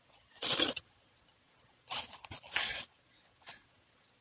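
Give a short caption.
Fabric rustling in short bursts as a coat's hood and body are handled and pinned together.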